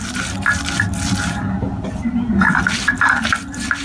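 Stone roller (nora) grinding wet onion and chilli paste on a stone slab (sil-nora), in rhythmic gritty scraping strokes about two or three a second. The strokes pause for about a second partway through, then resume.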